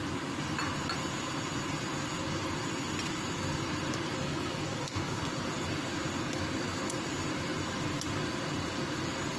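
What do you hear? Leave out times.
A pot of vegetable soup at a rolling boil, a steady bubbling noise, with a few light clicks of a spoon against the pot as the vegetables are stirred.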